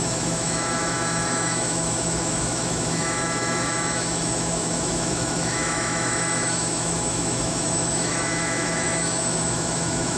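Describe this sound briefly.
SYIL X7 CNC mill spindle turning a quarter-inch four-flute ball end mill at 10,000 RPM through a 3D ramp cut, giving a steady machine whine.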